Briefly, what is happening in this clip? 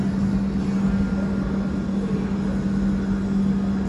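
A steady low hum with one constant pitch over an even background noise, unchanging throughout.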